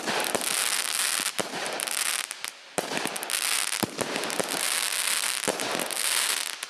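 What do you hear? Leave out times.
Fireworks going off in quick succession: many sharp bangs over a dense crackle, coming in several waves with short lulls between them.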